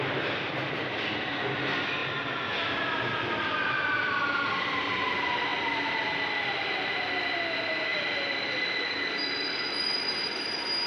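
London Underground tube train slowing as it pulls into the platform: a loud, steady rumble of wheels on rail with whining tones that fall in pitch as it brakes, and a steady high-pitched squeal from about halfway through.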